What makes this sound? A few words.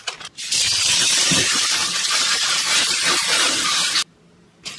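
pouring cereal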